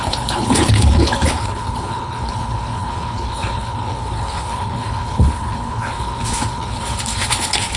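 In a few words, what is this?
liquid pouring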